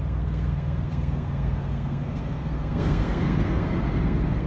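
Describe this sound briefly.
Steady low mechanical hum.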